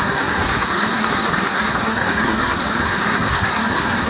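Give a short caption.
Scania 143 500 truck's V8 diesel engine idling steadily.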